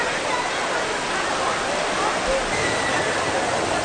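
Steady rushing of water over small river cascades into a pool, with the chatter of a crowd of bathers in the background.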